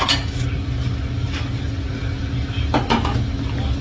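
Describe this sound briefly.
Dishes and cutlery clinking and knocking together in a few short clatters.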